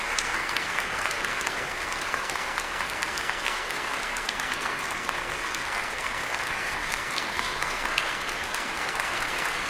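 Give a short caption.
Audience applauding steadily.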